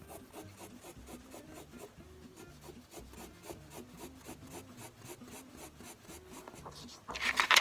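Felt-tip permanent marker scratching rapid hatching strokes across paper, about six strokes a second. About seven seconds in, a louder scratchy rustle as the sheet of paper is slid and turned on the cutting mat.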